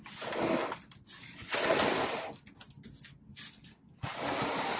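Styrofoam packing being handled and shifted, in four bursts of scraping and rustling; the loudest comes about two seconds in.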